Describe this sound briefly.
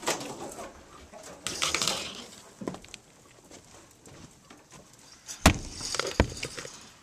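Hens clucking in a coop, mixed with handling noise: several sharp knocks and clatters.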